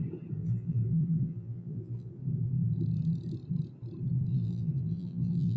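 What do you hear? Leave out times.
Low, uneven rumble of a car's engine and tyres on the road, heard from inside the cabin.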